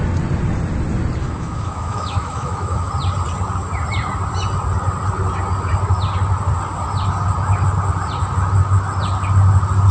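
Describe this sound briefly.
Birds calling outdoors.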